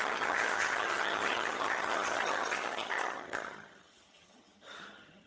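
Applause from a roomful of people, dying away about three and a half seconds in.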